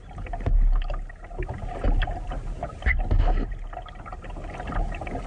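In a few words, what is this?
kayak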